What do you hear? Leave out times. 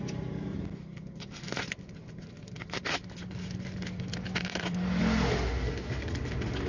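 A plastic bubble-mailer being torn open by hand: crinkling, rustling and tearing of the plastic.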